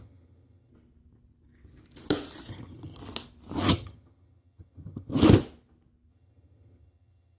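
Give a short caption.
Utility knife slicing through packing tape on a cardboard box and the cardboard flaps being pulled open: a string of separate short scrapes and rips.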